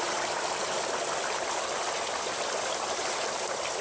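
Jacuzzi Elite series whirlpool tub's jets still running after the on-off button has been pressed, churning the bath water in a steady rush during the tub's roughly ten-second shutdown delay. The rush begins to fade right at the end.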